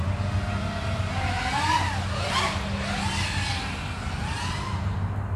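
FPV quadcopter's brushless motors and propellers whining in flight, the pitch rising and falling with the throttle, over a steady low hum.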